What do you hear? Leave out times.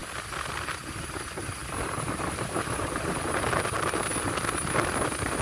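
A vehicle driving steadily, with wind buffeting the microphone.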